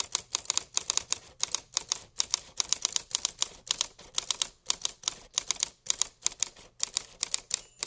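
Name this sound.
typewriter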